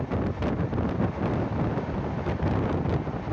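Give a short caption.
Ramnagar–Bandra Terminus superfast express running through a station at speed, heard close up: a steady loud rush of wind buffeting the microphone over the rumble and rapid clatter of wheels on rail.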